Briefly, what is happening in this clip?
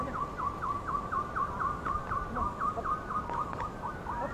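A songbird singing.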